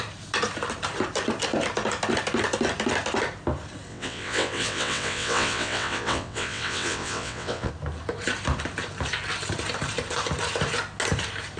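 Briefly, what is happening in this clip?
Butter and sugar being creamed by hand in a plastic mixing bowl, a utensil scraping and slapping round the bowl in quick, even strokes with a few short pauses. This is the stage of working the mixture until the sugar dissolves and the lumps are gone.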